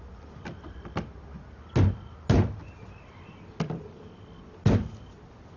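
Hard plastic knocks and clicks as white PVC pipe and fittings are pushed together and tapped into place during a dry fit: a few sharp knocks, the loudest about two seconds in and again about five seconds in, with lighter clicks between.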